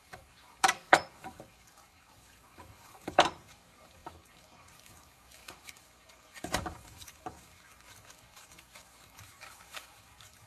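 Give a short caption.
Scattered knocks and taps of a kitchen knife and meat on a wooden cutting board as a piece of dry-aged rib roast is trimmed, with quiet stretches between.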